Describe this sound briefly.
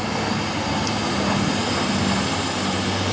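Shacman F2000 dump truck's diesel engine pulling a full load up out of a quarry pit, a steady low drone that grows louder as the truck comes closer.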